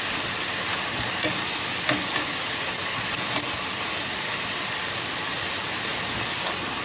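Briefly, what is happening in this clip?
Dark sauce sizzling steadily in a shallow pan with pieces of green vegetable, stirred with wooden chopsticks that click lightly against the pan now and then.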